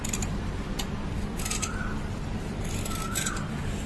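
Scissors snipping through a small piece of printed cotton fabric, three short cuts spread over a few seconds.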